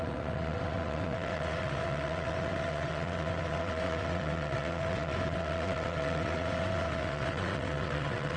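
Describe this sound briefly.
A passenger boat's engine running steadily under way: a constant low drone with a steady whine above it.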